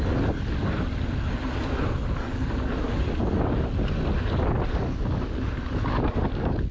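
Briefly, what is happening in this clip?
Wind buffeting the microphone of a mountain bike camera, over the rumble of tyres rolling on a dirt single-track trail, with occasional short knocks from the bike going over bumps and a faint steady low hum underneath.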